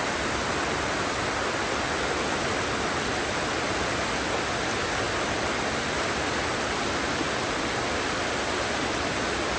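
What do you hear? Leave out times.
Steady rushing noise with no distinct events.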